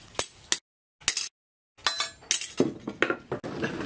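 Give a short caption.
Sledge hammer blows on a handled cutting chisel set against a steel tractor disc on an anvil: a quick series of sharp metallic clinks.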